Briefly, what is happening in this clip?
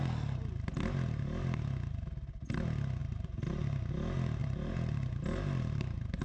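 Honda CR500's two-stroke single-cylinder engine revving up and down in repeated rises and falls while riding rough singletrack, with scattered knocks and rattles from the bike.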